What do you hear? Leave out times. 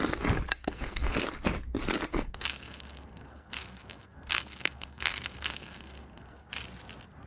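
Slime being pressed and squeezed. Faint crackles come first, as a potato masher presses a clear slime.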